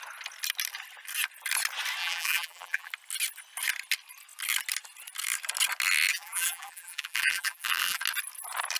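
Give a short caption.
Pallet wood boards being handled and fitted: scattered knocks, clicks and scrapes of wood on wood.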